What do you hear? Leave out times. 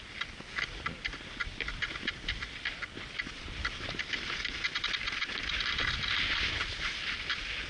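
Cross-country skis and poles on snow.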